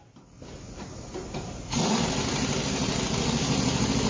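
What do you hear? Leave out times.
Impact wrench hammering on the lug nuts of a truck trailer's dual wheel.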